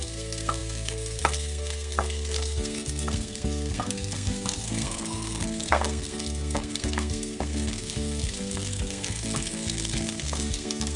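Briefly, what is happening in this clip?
Sliced onion and garlic sizzling in hot oil in a nonstick wok, sautéing. A wooden spatula stirs them, knocking and scraping against the pan now and then.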